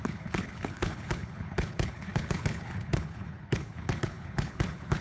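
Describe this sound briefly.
Fireworks finale barrage.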